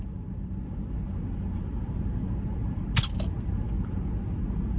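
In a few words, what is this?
soda bottle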